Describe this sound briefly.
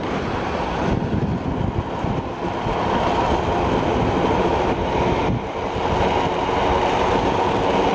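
Inline skate wheels rolling fast down an asphalt street.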